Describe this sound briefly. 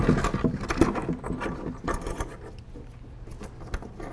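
A short length of chain taped to a sash rope rattles and scrapes as it is fed over the pulley and down into the weight pocket of a double-hung window frame: irregular small clicks and jangles.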